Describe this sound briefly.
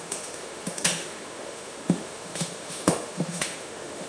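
Fermented ragi dosa batter being mixed by hand in a stainless steel bowl: irregular light clicks and knocks of the hand and bowl against the steel.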